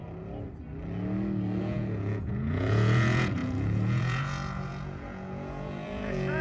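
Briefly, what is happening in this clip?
Car engine revving up and down in a smoky burnout.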